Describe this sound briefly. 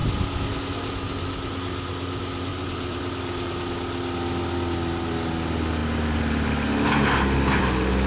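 A vehicle engine running.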